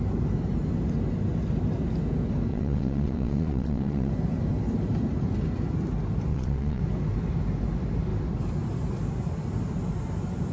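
Steady cabin noise inside an Airbus A330 airliner in flight: a constant low rumble and rush from the airflow and its Rolls-Royce Trent 700 engines.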